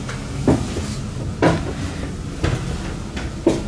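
Irregular footsteps thudding along the aisle of a tram-train car, seven or so steps, the heaviest near the end. Under them runs a steady low hum inside the car.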